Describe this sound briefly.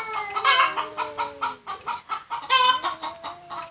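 Two cats, a ginger tabby and a black-and-white cat, caterwauling at each other in a standoff before a fight. Their long, wavering, baby-like wails overlap, one low and one higher, sliding slowly up and down in pitch, with short sharp cries in between.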